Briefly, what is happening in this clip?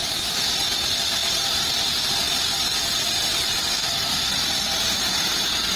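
Homemade bandsaw sawmill running steadily: a continuous machine noise with a steady high hiss.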